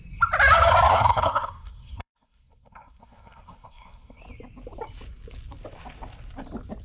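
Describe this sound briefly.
Farm poultry clucking and calling, many short calls one after another.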